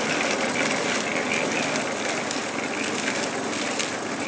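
Portable drum concrete mixer running, a steady mechanical drone.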